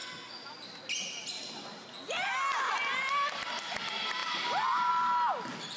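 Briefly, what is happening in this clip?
Basketball game in a gymnasium: the ball bouncing on the hardwood floor and sneakers squeaking.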